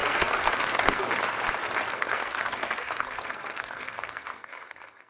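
Audience applauding, fading away and stopping about four and a half seconds in.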